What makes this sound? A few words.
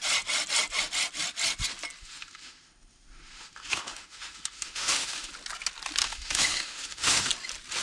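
saw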